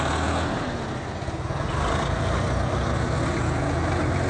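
Diesel engines of several farm tractors, a Swaraj and Deutz-Fahrs among them, running hard together while pulling a loaded trolley through soft ploughed soil. A steady, loud low throb that dips briefly about a second in, then comes back up.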